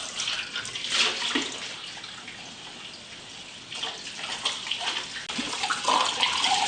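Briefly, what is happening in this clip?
Kitchen tap running into a stainless-steel sink while dishes and a glass are washed, with clinks of crockery and cutlery.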